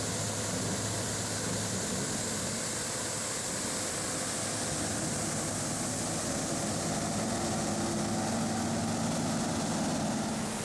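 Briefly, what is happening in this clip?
Combine harvester with a stripper header, its engine and machinery running steadily while harvesting wheat, a steady hum under a broad hiss. The sound changes abruptly a few times along the way.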